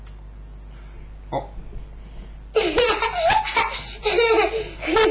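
A young girl laughing in loud, high-pitched bursts, starting about two and a half seconds in.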